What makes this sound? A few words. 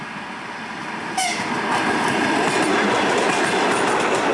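electric train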